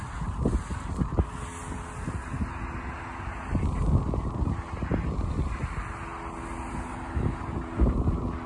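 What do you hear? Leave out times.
Wind buffeting the microphone in uneven low gusts while a paraglider wing is kited on the ground.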